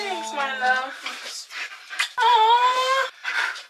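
A curly-coated dog whining in high, wavering cries, in a few bouts with the longest and loudest about two and a half seconds in. It is jumping up toward a birthday cake held just above it.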